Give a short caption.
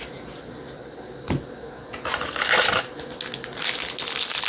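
Plastic foil wrapper of a baseball card pack being torn open and crinkled by hand.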